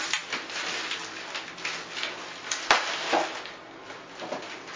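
Clear plastic packaging crinkling and crackling as it is pulled open by hand, with one sharp click about three seconds in.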